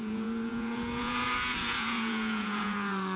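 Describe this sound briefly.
Fiat Seicento rally car's small petrol engine driven hard, its pitch falling and rising again as the driver lifts, shifts and accelerates between corners.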